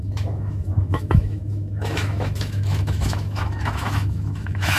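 Steel knife blade slicing through a sheet of paper in papery rasping strokes, the loudest stroke near the end: a sharpness test of the freshly hardened edge. A few faint knocks come before the cutting starts.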